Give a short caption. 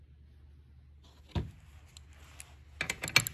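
Hand socket ratchet clicking and steel parts clinking as bolts are fitted and tightened on a headlight assembly's support brackets. The clicks and knocks come in irregular clusters over a steady low hum.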